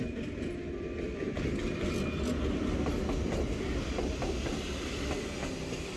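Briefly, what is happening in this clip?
Train running on the rails.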